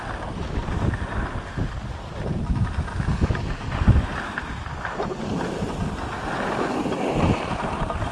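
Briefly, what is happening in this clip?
Wind rushing over the microphone of a camera carried by a skier moving downhill.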